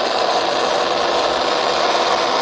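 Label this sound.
RC truck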